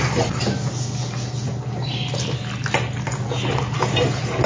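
A spoon stirring thick ragi and vegetable soup in an aluminium pot, the liquid sloshing softly, over a low steady hum. Near the end comes one loud, sharp clatter.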